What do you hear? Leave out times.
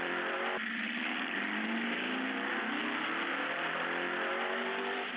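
Car engine accelerating hard, its pitch climbing through the gears and dropping back at each shift.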